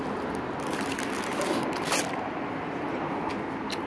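A person biting into and chewing a cold-cut sub sandwich close to the microphone, with a few small clicks and one sharp click about two seconds in, over a steady background hum.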